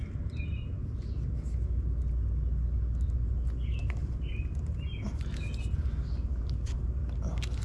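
Steady low rumble with a few short, high bird chirps over it, about half a second in and again a little after the middle.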